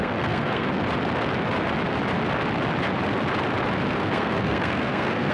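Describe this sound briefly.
Loud, steady wind rush on the microphone of a handheld camera on a moving motorcycle, with road and engine noise buried beneath it.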